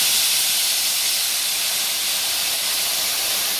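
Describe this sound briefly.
Stationary LMS Jubilee class steam locomotive hissing steam steadily.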